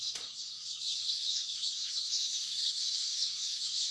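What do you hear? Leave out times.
A steady, shrill, high-pitched animal chorus from the tree canopy, dense and unbroken, with no separate calls standing out.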